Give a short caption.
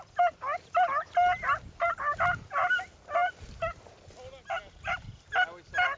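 Beagles baying as they trail a rabbit: rapid, repeated short cries that run on with a few brief breaks.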